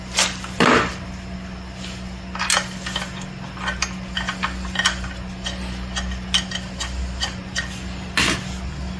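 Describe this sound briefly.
Small metallic clicks and taps of bolts being handled and threaded by hand into a clutch pressure plate, scattered irregularly.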